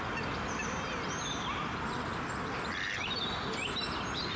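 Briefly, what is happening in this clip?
Birds calling.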